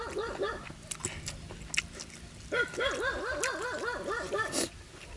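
A dog yipping in quick runs of short, high, arching calls, about five a second: a brief run at the start and a longer one from about three seconds in to near five seconds. Faint clicks of eating lie between the runs.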